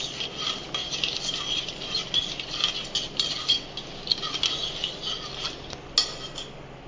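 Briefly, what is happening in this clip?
Metal spoon stirring ice cubes and boiled raw-mango pulp in a stainless steel pressure cooker, with quick clinks and scrapes against the steel.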